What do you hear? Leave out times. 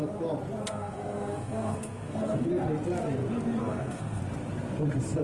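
Indistinct voices talking over a busy background, with a couple of short sharp clicks.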